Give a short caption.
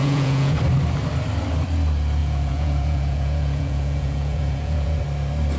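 Porsche Carrera GT's straight-piped 5.7-litre V10 running at low revs as the car moves off slowly, a deep steady drone that shifts in pitch a couple of times.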